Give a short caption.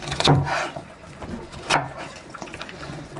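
A series of sharp wooden knocks.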